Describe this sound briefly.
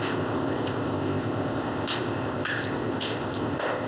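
Scattered light taps and clicks, about a dozen spread unevenly.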